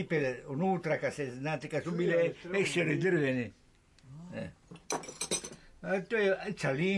Stari Grad, old crafts - the oldest shoemaker in town
Mice Cesareo in his workshop, demonstrating his tools
Croatia, 28 August